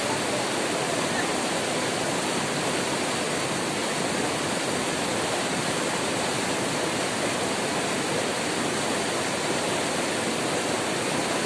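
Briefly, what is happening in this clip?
White-water river rapids pouring over boulders: a steady, unbroken rush of water.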